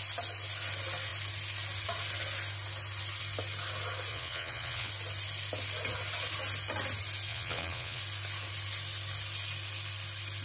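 Spiced raw green mango pieces sizzling in oil in a pan while a wooden spatula stirs them, with light scrapes and knocks of the spatula against the pan every second or two. A steady low hum runs beneath.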